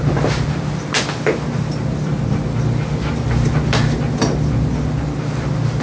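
A handful of short, sharp clicks and light knocks from handling during grooming, the loudest right at the start, over a steady low hum.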